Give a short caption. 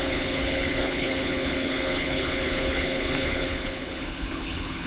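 Evinrude 200 outboard motor running at cruising speed, a steady drone over the rush of wind and water from the boat's wake.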